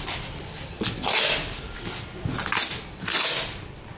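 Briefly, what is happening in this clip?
Packing tape and a plastic label sleeve being peeled and ripped off a taped cardboard parcel.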